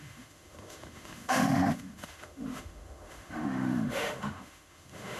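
A young humped bull gives low bellowing grunts while it paws the dirt and rubs its head in the ground. The first, about one and a half seconds in, is a loud breathy burst. A lower drawn-out rumble follows about three and a half seconds in. Low bellowing with pawing and head-rubbing is a bull's challenge or threat display.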